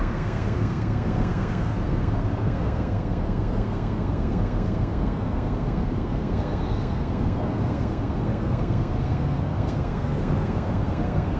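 Steady low rumble of city street traffic, with a constant low hum under it. A brief faint high tone sounds about halfway through.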